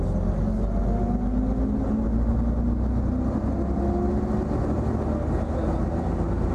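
AEC AV690 diesel engine of an RCL-class Routemaster coach running under load, its note rising slowly as the bus gathers speed, with a steady low rumble beneath.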